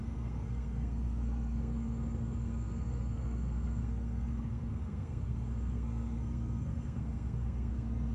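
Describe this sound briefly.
Cabin noise of a Boeing 717-200 on approach with flaps extended: a steady low drone of its rear-mounted Rolls-Royce BR715 turbofans and rushing air, heard inside the cabin, with a steady hum tone running through it.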